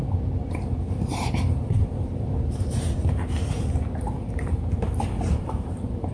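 Golden retriever puppy getting up off a towel-covered bed and walking away: soft rustling of the towel and a few dull paw thumps, the loudest about one and a half seconds in and near the end.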